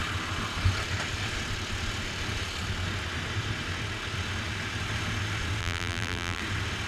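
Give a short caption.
Rental kart engine heard from onboard, revving up on the straights and easing off into the corners several times, with the drone of other karts close by.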